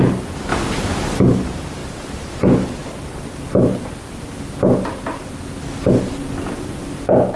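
Steel cleaver chopping down through folded dough onto a wooden cutting board: a row of seven even knocks, a little over a second apart.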